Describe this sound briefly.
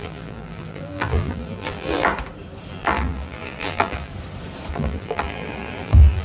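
Kitchen knife cutting mushrooms on a cutting board: about a dozen sharp taps at an uneven pace, some louder than others.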